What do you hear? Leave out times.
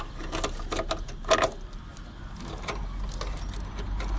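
Irregular clicks and snips from a small hand cutting tool and drop cables being worked at a fibre cable cabinet's cable entry.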